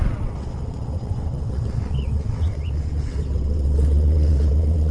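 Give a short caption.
Quadcopter drone motors and propellers whining loudly close to the microphone, their pitches sliding down as it settles.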